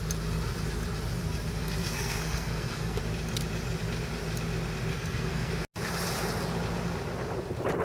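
1978 Corvette's V8 engine running at a steady speed, heard from inside the car with road noise as it drives. The sound cuts out for an instant about five and a half seconds in, and gusty wind noise hits the microphone near the end.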